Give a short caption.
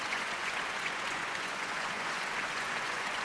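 Large concert-hall audience applauding.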